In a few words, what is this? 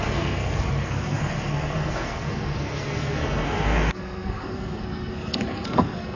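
vehicle engine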